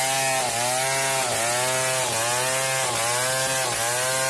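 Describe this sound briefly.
Large two-stroke chainsaw at full throttle, ripping a wooden board lengthwise along the grain.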